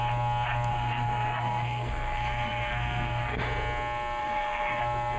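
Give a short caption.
Electric dog grooming clippers running with a steady buzz while shaving a dog's heavy coat, the sound shifting briefly now and then as the blade works through the fur.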